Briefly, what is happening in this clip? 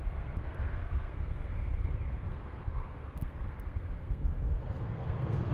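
An airliner's engines running, with wind buffeting the microphone.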